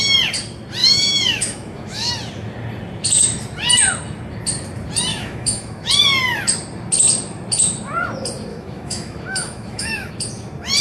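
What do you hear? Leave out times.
Young kitten mewing over and over.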